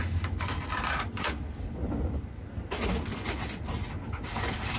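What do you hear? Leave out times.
Small sealed cardboard perfume box being opened by hand: packaging crackling and scattered sharp clicks of fingers and nails on the box.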